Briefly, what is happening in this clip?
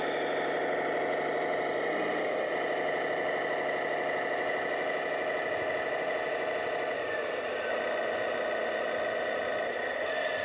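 Simulated diesel truck engine running steadily, played by the sound module of a 1:14-scale RC American-style logging truck, with a few short hisses along the way.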